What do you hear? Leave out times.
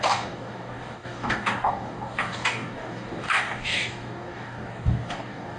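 Scattered light clicks and taps at irregular intervals.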